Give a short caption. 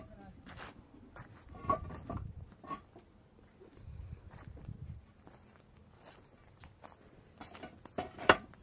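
Hollow concrete blocks being handled and stacked, sharp irregular knocks of block set down on block.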